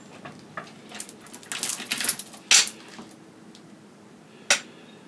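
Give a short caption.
Metal clanks and a jangling rattle as a black iron pipe is loosened from a tripod pipe vise and lifted out. There are a handful of separate sharp knocks.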